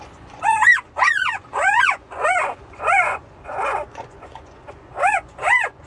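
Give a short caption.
Very young puppy whimpering.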